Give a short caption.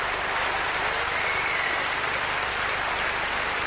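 Large concert audience applauding steadily, a dense even clatter of many hands clapping.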